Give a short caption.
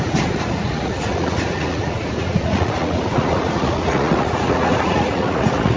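Pakistan Railways passenger coaches of a departing train rolling past, steel wheels running on the rails with a steady rumble and occasional sharp clacks.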